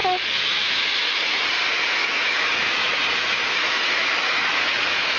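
Steady rushing hiss of a Piper Tomahawk's cabin noise in flight, heard through the aircraft intercom, so it sounds thin, with little low end and no deep engine drone.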